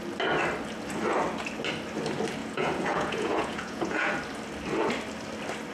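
Wooden spoon and wooden spatula tossing halved baby artichokes in broth in a frying pan: a run of irregular soft scrapes and wet knocks, about one every half second to second, over a faint steady hiss from the simmering broth.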